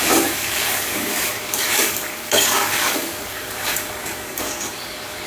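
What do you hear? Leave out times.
Steel ladle scraping and clinking against a kadai as chicken pieces are stirred, in irregular strokes with pauses between them.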